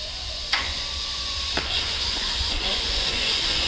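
Zip line trolley running along the steel cable as the rider comes in: a steady hiss that grows louder as it nears, with two faint clicks in the first two seconds.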